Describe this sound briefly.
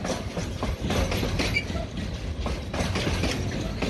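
Container freight train's loaded flat wagons rolling past at close range: a steady rumble of wheels on rail with dense clattering and knocking, and a few brief high wheel squeals here and there.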